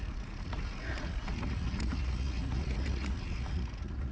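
Mountain bike rolling down a dirt singletrack: steady low rumble of wind on the microphone and tyres on the dirt, with scattered sharp clicks and rattles from the bike over the rough trail.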